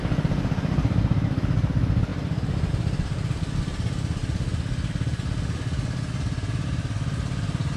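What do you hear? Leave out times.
Wind buffeting the microphone: a steady low rumble with no breaks.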